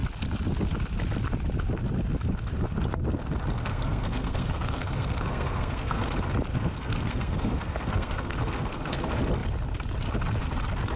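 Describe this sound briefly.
Mountain bike descending a rocky dirt trail.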